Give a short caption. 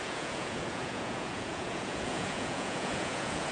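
Ocean swell breaking and washing in a harbour channel.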